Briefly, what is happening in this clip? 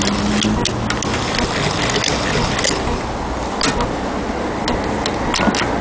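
Frister & Rossmann hand-crank sewing machine.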